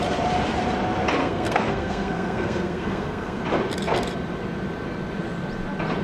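An Ichibata Electric Railway 2100-series electric train with a steady rumble. A whine stops about one and a half seconds in, then a steady higher tone holds, with several short knocks and clunks.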